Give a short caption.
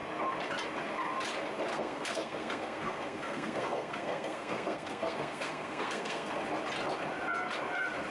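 KiHa 28 and KiHa 52 diesel railcars running, heard at the gangway between the cars. The steel gangway plates rattle and knock with many irregular metallic clicks over the steady running noise of the wheels on the rails.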